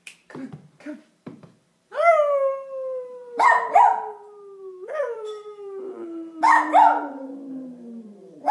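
A man howls like a wolf, one long howl sliding slowly downward in pitch. A small dog howls along with him in several short yelping cries.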